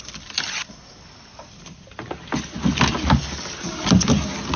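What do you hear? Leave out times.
Kayak being paddled: the paddle dips and splashes in the water.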